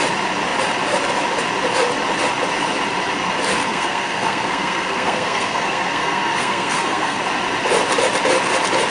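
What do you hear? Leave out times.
Paintbrush stroking oil paint onto canvas.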